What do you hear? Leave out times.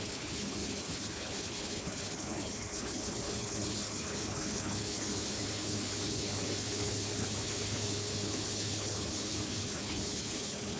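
Kubota KL340 tractor's diesel engine running steadily under a loud, even rushing hiss from the towed spreader throwing out rice husks.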